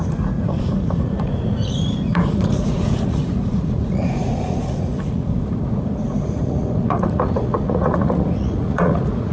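Small clicks and knocks from a car relay and multimeter test leads being handled on a wooden table: one sharp click about two seconds in, a run of light clicks later, and the loudest click shortly before the end. A steady low rumble runs underneath.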